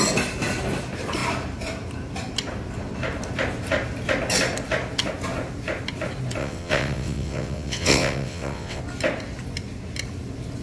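Metal chopsticks clicking and scraping against dishes while eating, a run of irregular light knocks with a few louder clinks.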